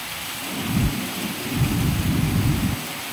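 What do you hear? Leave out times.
Fast-flowing water rushing: a steady hiss.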